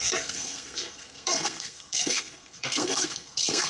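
Metal tongs scraping and clinking against an aluminium pot while stirring and turning pieces of braised pork stomach in thick sauce, in about five short bursts.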